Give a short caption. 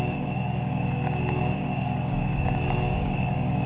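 A vehicle engine idling, heard from inside the cab as a steady low rumble.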